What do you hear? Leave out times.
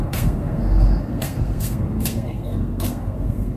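A deck of Orixá oracle cards being shuffled by hand, overhand, with soft, irregular clicks and slides of card against card.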